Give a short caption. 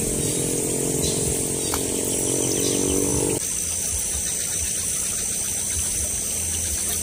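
Rural outdoor ambience with a steady high chirring of insects.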